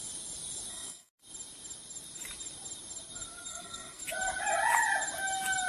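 A rooster crowing once, faint, in one long call starting about three seconds in, over a steady high chirring of crickets.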